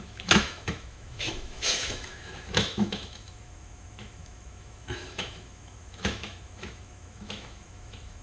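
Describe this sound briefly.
Stainless steel Kerdi-Line linear shower drain grate being set into its channel and adjusted by hand against the tile: scattered light metallic clicks and taps.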